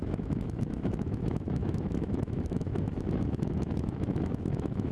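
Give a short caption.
Wind buffeting a foam-covered helmet microphone on a moving motorcycle: a loud, dense, fluttering rumble that hardly lets up. The extra foam wrapped round the mic is not keeping the wind noise out.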